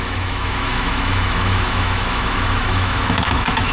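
Steady low hum, with a quick cluster of sharp clicks and taps about three seconds in from hand tools and the balun's small plastic enclosure being handled.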